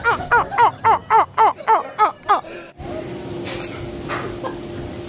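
Hard, high-pitched laughter in a fast run of ha-ha pulses, about four a second, that cuts off abruptly about two and a half seconds in; after it, a quieter room with a steady hum.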